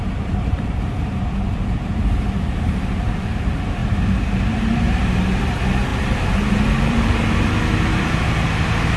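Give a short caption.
2011 BMW X3's 3.0-litre straight-six engine idling.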